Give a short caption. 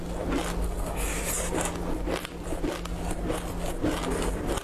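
Close-miked chewing of a mouthful of dry black seeds: a dense, irregular run of small crunches and crackles, mixed with a soup spoon scooping and scraping seeds in a metal tray. A steady low hum runs underneath.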